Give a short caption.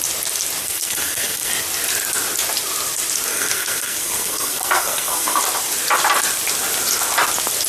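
Turbot fillet with a potato-scale crust frying gently in butter in a pan.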